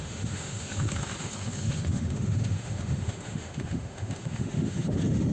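Wind rumbling on the microphone over a steady hiss of bicycle tyres rolling along a wet concrete channel. The rumble grows stronger about four and a half seconds in.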